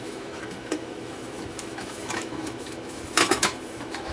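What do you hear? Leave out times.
Metal top cover plates of a Sony CV2000 reel-to-reel video recorder being set back in place and screwed down.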